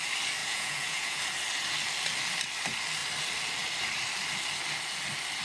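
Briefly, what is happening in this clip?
Beef sizzling in sauce in a small aluminium camping pan over a portable gas stove, with a metal spatula stirring and scraping against the pan.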